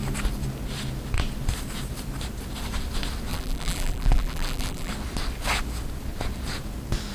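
Small brass blow-torch parts handled in gloved fingers: quiet rubbing and scratching with scattered small metal ticks, and two sharper clicks, one just under one and a half seconds in and one about halfway.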